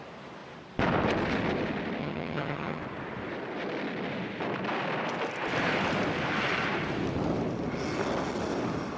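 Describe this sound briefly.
Battle explosions.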